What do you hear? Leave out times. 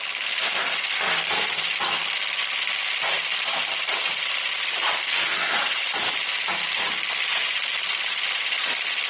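Plastic sheeting crinkling and adhesive tape being pulled off its roll and pressed on, a dense run of small crackles over a steady hiss.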